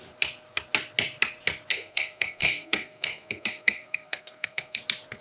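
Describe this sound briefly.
Side-cutter nippers snipping plastic model-kit parts off their sprues.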